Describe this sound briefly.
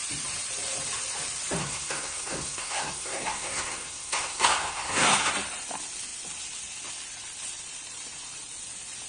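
Roast beef and its pan juices sizzling steadily in a hot terracotta dish.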